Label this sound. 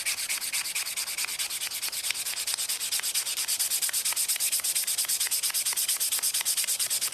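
sandpaper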